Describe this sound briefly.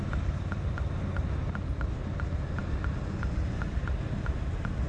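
Triumph Bonneville T120's 1200 cc parallel-twin engine running steadily at riding speed.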